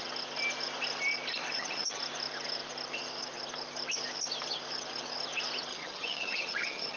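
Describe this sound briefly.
Outdoor bush ambience: insects keep up a steady, rapidly pulsing high-pitched trill.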